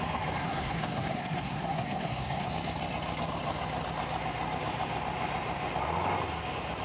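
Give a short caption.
A car engine idling steadily.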